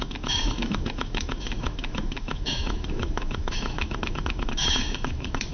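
Pump on a new bottle of liquid foundation being pressed over and over, a fast run of faint plastic clicks with a few short hissing puffs.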